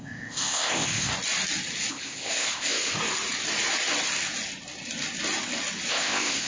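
Clear plastic wrapping on packaged clothing crinkling and rustling as the packets are handled and shifted, in uneven rustles that start just under half a second in and stop shortly before the end.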